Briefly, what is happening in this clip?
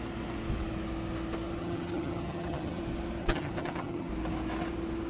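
JCB backhoe loader's diesel engine running steadily at a constant pitch while it digs, with a few light knocks of the bucket and stones.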